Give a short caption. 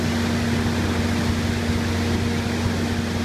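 Plastic bottle recycling line running: a loud, steady machine hum with a deep drone and a constant higher tone over a continuous mechanical noise.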